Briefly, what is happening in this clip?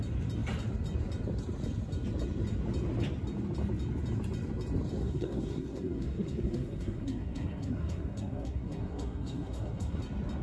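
Tank cars of a slow-moving freight train rolling past, with the steady low rumble and clatter of their wheels on the rails. The crossing's RACO mechanical bell rings steadily over it.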